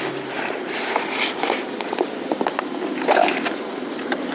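A cardboard box and its packaging being handled: a series of light clicks and taps, with a few short rustles from the foil and plastic wrapped pieces.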